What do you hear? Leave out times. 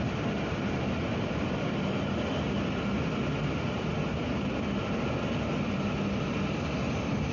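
E5-series Shinkansen train pulling into the station along the platform.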